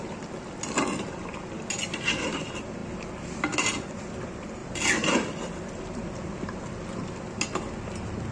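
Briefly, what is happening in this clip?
Steel spatula stirring mutton curry in a clay pot, scraping against the earthenware in about five short bursts.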